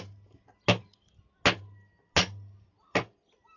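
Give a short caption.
Hammer striking a fossil-bearing rock again and again to crack it open.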